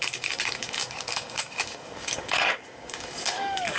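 Small scissors snipping open a plastic bag of diamond painting drills, with many small clicks and plastic rustling and one louder snip or crackle about two and a half seconds in.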